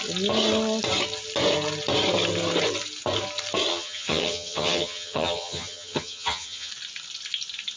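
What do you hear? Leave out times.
Sliced shallots and garlic sizzling in hot oil in a wok.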